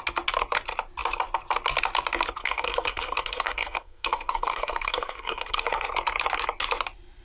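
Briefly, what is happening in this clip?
Continuous fast typing on a KBD75v2 75% aluminium-cased keyboard fitted with lubed Gateron Ink Silent Black linear switches. Each keystroke gives a dampened, soft bottom-out without the sharp, high-pitched clack of a normal linear, though the board is still kinda loudish. There are a few brief pauses in the typing.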